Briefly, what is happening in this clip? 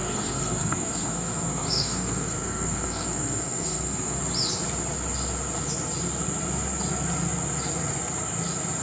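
Steady high-pitched drone of insects, with a few short high chirps over it.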